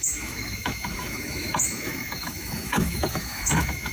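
A few faint, irregular clicks and taps, about six over four seconds, from hands working plastic parts in a car's under-hood fuse and relay box.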